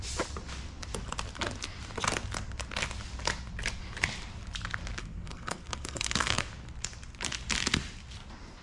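Clear PremiumShield NextGen paint protection film crinkling and crackling in a dense string of sharp crackles as the excess film is handled and trimmed away.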